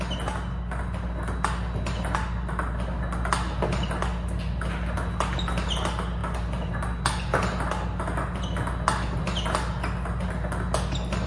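Table tennis rally against a ball-feeding robot: celluloid-type plastic balls clicking sharply off the table and paddle, about two clicks a second, over a steady low hum.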